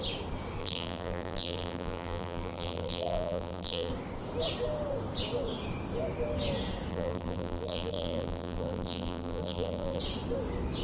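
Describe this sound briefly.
Small birds chirping.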